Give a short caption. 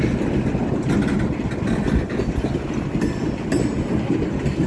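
Freight cars rolling past close by.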